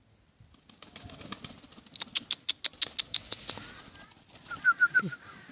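Pigeon wings clapping and flapping as a bird takes off, a rapid run of sharp claps about six a second lasting just over a second. About four and a half seconds in comes a short run of four high chirping notes.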